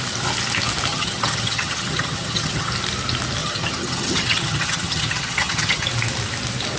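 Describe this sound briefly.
Chopped onions sizzling and crackling in hot oil in a frying pan, being fried toward golden brown.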